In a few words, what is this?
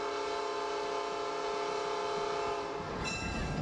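train horn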